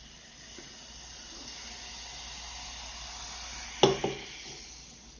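Cola poured from a can into a glass, the carbonation fizzing steadily. A single sharp knock on the table about three and a half seconds in, the loudest sound.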